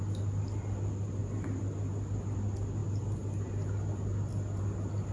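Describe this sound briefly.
A steady low hum runs throughout, with faint soft squishes and small clicks as a spoon scoops a yogurt-soaked dahi vada out of its tub.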